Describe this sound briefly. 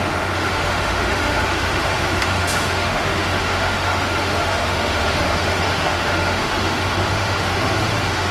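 Heavy diesel engine of the construction machinery running steadily with a low drone.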